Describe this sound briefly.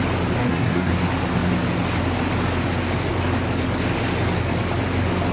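Boat engine running steadily at an even pitch, with wind and water rushing over it.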